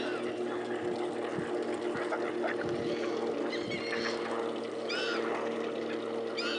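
A flock of waterbirds calling, gulls, ducks and mute swans together, with short high arched calls repeating every second or so. A steady low hum runs underneath.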